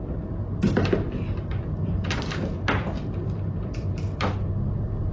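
Scattered clicks and light knocks of a facial machine's ultrasound handpiece and cable being handled and unplugged, in a few short clusters.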